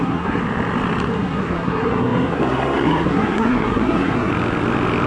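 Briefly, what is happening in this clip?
Motorcycle engine running under way, its pitch rising and falling.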